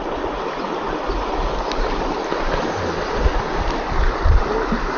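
Flowing river water, a steady rush with a few faint clicks over it.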